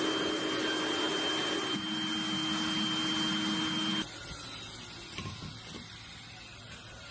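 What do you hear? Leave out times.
Air blower feeding a homemade metal-melting furnace, a steady whirring with a high whine over a rushing of air.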